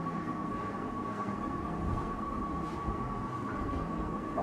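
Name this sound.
room noise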